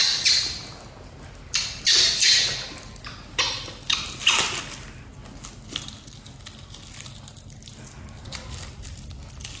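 A run of short rustling, crinkling bursts from a small plastic packet being handled, loudest in the first five seconds, then only faint handling noise.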